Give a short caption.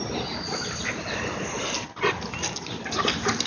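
A dog making faint, short, high-pitched whining sounds.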